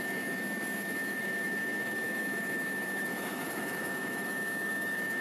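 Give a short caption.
Helicopter in flight, heard from inside the cabin: a loud, steady engine drone with a high, steady whine on top.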